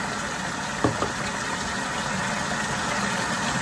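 Kitchen tap running steadily, with a brief knock about a second in.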